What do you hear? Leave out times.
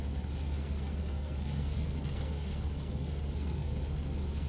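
Steady low drone inside a Jeep's cabin, driving at about 35 mph on a wet road in the rain: engine and tyre noise, even throughout.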